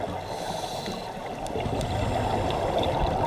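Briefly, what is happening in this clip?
Scuba diver breathing through a regulator underwater.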